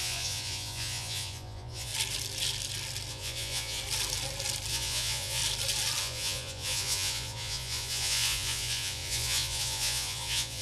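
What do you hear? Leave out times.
Dry breadcrumbs crunching and rustling as a bread slice is pressed and rolled in them by a hand in a plastic glove.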